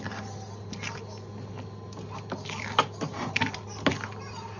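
A spoon stirring a pot of binignit, with a few sharp knocks and clicks of the utensil against the pot, the clearest about three and four seconds in, over a steady low hum.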